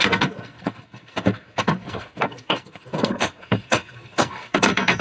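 Claw hammer striking the handle of a wood chisel, driving the blade into a pine block to chop out a spoon blank. The blows are sharp, irregular knocks, a few a second.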